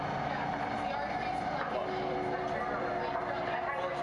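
Canada Line metro train running through a tunnel: a loud, steady rush of wheel and running noise, with a steady hum coming in about halfway. People's voices talk underneath.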